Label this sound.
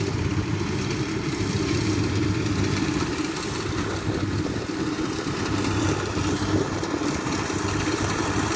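combine harvester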